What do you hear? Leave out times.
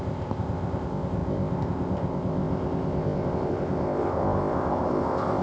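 Two coupled DB Class 612 diesel multiple units approaching at low speed: the steady hum of their diesel engines, growing gradually louder as the train nears.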